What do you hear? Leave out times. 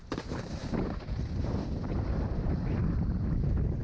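Wind noise on an action camera's microphone while snowboarding downhill, a continuous low rumble that swells and eases, mixed with the hiss and scrape of the snowboard's edge on packed groomed snow.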